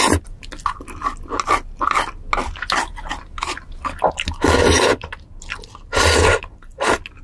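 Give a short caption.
Close-miked chewing of butter-grilled lobster meat: a dense run of small mouth clicks and bites.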